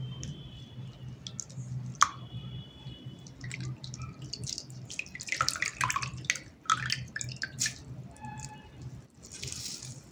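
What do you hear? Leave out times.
Wet grated raw potato squeezed by hand over a steel bowl of water, with water dripping and splashing back into the bowl as each handful is wrung out and lifted.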